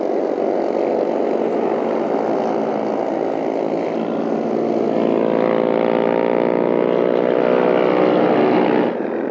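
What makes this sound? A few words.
motorcycle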